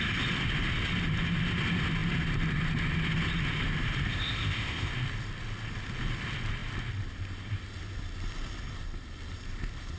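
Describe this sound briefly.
Wind rushing over a body-worn camera's microphone and the rumbling hiss of riding down a snowy slope, with a wavering low hum from the ride.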